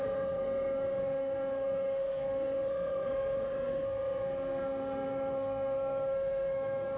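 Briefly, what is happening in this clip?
Steady, loud tone holding one pitch with faint overtones, over a low rumble, on a car ferry's vehicle deck at the bow ramp.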